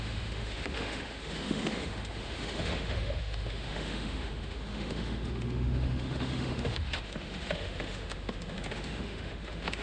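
Two cut tree logs, roped together and pulled by a truck, dragging over dry leaves and brush, heard from on the logs: a steady scraping rustle with frequent twig snaps and crackles over a low rumble.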